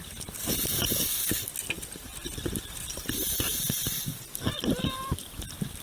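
Scuba regulator breathing underwater: two bursts of exhaled bubbles about a second long each, with scattered light clicks and knocks in between.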